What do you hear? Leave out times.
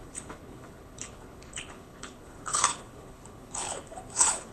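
Close-miked chewing and crunching of crispy fried chicken: irregular short crackling crunches.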